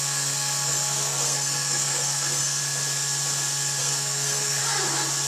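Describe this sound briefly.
Steady drone of a milking parlour's milking system, a low hum with a whining overtone that holds unchanged, as the vacuum pump runs for the milker units.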